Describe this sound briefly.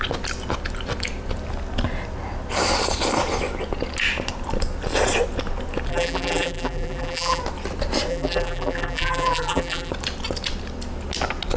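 A person chewing a mouthful of duck hotpot and rice vermicelli close to the microphone, with many small wet mouth clicks.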